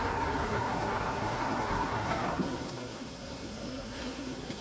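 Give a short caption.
Clausing-Metosa C1745LC engine lathe running under power cross feed, a steady gear whine over a mechanical hum.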